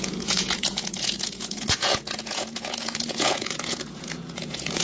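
A trading-card pack's foil wrapper being torn open and crinkled in the hands: a run of irregular crackles, sharpest about two seconds in and again about three and a half seconds in.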